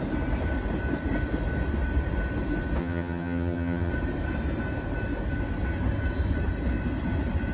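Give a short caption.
Freight train rolling through a grade crossing: steady rumble and clatter of steel wheels on rail.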